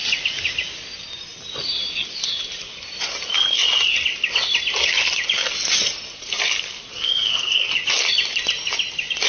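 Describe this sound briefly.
Footsteps crunching and rustling through dry leaf litter on a forest floor.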